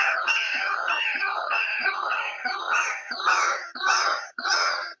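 White-breasted waterhen calling: a loud, rapid run of harsh repeated croaking notes, breaking off briefly a few times after the middle.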